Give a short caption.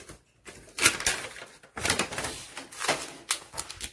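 Crinkling, rustling and clicking of a plastic IV fluid bag being handled as subcutaneous fluids are readied.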